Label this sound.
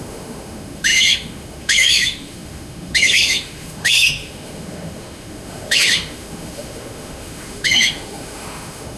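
cockatiel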